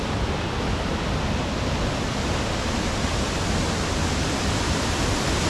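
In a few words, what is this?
waterfall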